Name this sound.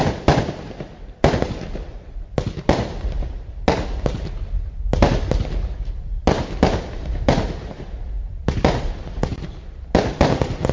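firework cake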